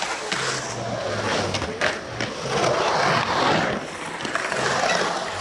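Skateboard wheels rolling and carving on the concrete walls of a pool bowl: a rolling noise that swells and fades, with a few sharp clacks.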